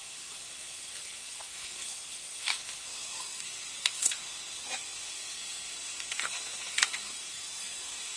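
A few light clicks and taps from hands handling the mirror's stand and a piece of cardboard, the sharpest a little past the middle, over a steady hiss with a faint high whine.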